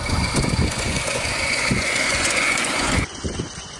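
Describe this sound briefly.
Miniature live-steam locomotive working, with steam hissing over short low thumps.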